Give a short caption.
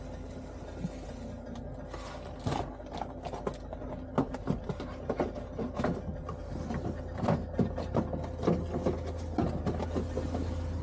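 Scattered clinks, knocks and rattles of tea things being handled in a truck cab: a small cup, a drawer under the bunk and a kettle on a small gas stove.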